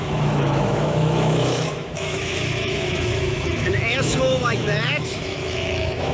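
Loud motor vehicle running on the street, a low steady engine drone with a rushing exhaust noise over it. The exhaust is loud enough that it sounds unmuffled, in the speaker's view.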